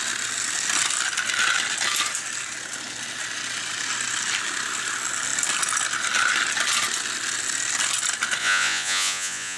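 Two small battery-powered toy cars running laps on flexible plastic track: a steady whirring rattle of their tiny motors and wheels clicking over the jointed track links, swelling and fading as the cars come nearer and go farther.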